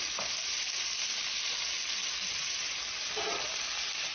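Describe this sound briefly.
Beef, kimchi and onion sizzling on a hot cast-iron plate: a steady hiss, with occasional sharp clinks of metal tableware.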